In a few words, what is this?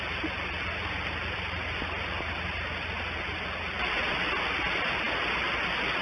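microphone hiss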